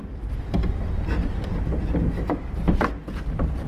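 Wooden easel parts knocking and rubbing together as the bottom crosspiece is fitted into place, with several separate knocks.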